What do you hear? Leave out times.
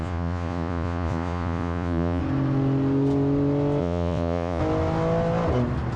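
A Porsche 911 Turbo S's twin-turbo flat-six racing under load, heard from inside the cabin. The engine note climbs in pitch as the car accelerates and drops back again several times.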